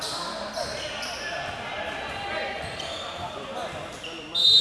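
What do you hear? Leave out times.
Indoor volleyball match with crowd chatter echoing in a large hall and scattered knocks of the ball being struck.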